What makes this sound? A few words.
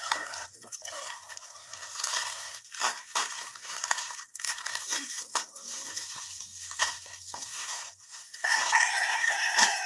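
rooster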